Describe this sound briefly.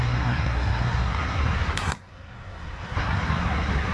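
Arrows from a compound bow striking a foam block target.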